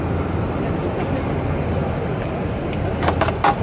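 Exhibition hall background: a steady low rumble of crowd and hall noise. About three seconds in come a few quick sharp clicks or knocks, and the last one is the loudest.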